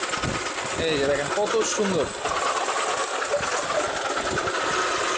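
Electric vegetable slicer (salad maker) with its motor running steadily while it slices bitter gourd fed down its chute; a steady whine comes through the middle of it. People talk over it in the first couple of seconds.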